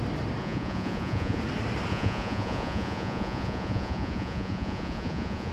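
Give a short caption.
Steady road noise inside a moving car's cabin at highway speed: tyre rumble and engine drone.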